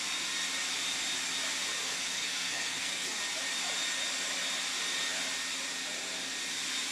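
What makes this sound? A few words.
hiss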